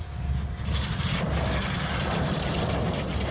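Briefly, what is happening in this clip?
Unpowered Schweizer SGS 2-33 glider rolling out over grass after touchdown: a steady rushing rumble from its wheel and skid on the turf, mixed with wind on the microphone, and a few light bumps.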